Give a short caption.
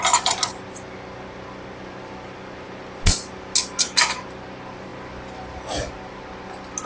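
Sharp clicks, taps and a knock of small hard objects being handled and set down on a tailor's cutting table.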